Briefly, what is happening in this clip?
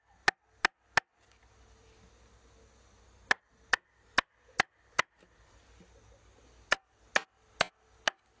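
Steel chisel driven into a log with a wooden mallet, cutting out a hole.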